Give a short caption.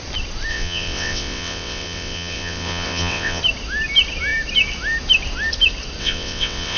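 A bird calling repeatedly.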